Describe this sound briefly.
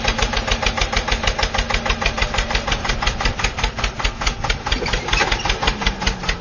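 Tractor engine running with a steady, fast thudding beat.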